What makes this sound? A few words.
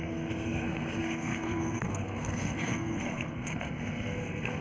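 ambience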